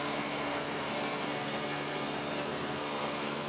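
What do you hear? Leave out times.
FlightStar ultralight's engine and propeller droning steadily in cruise flight, heard from inside the cockpit.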